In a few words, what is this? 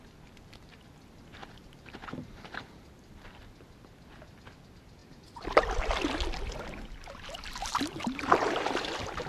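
water splashing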